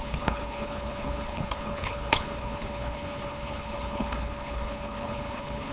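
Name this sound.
computer mouse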